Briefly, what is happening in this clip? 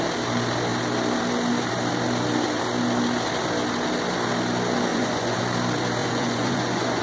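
A steady mechanical hum over a constant hiss.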